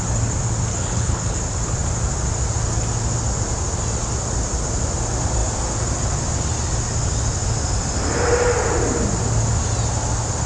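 Insects chirring in a steady high-pitched drone over a low outdoor rumble. About eight and a half seconds in, a brief passing sound falls in pitch.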